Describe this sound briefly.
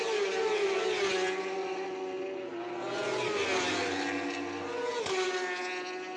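A pack of 1000cc superstock racing motorcycles at full throttle, approaching and passing.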